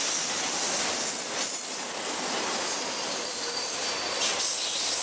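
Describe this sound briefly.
Freight train of autorack cars passing close by at speed: a steady loud rush of steel wheels on rail, with thin high wheel squeals above it.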